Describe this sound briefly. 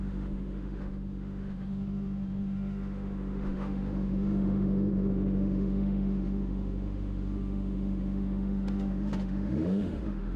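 Honda CBR600RR sport bike's inline-four engine idling steadily.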